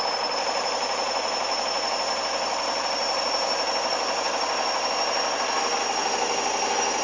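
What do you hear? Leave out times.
Hoover Dynamic front-loading washing machine on its final spin at 1400 rpm, very unbalanced: a steady loud rush of the spinning drum with a high motor whine that slowly climbs in pitch.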